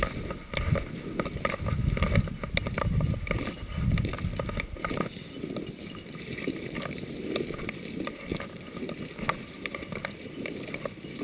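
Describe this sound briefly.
Footsteps and rustling of a hunter walking through dry grass and brush, with irregular crunches and knocks from boots and brushing stems.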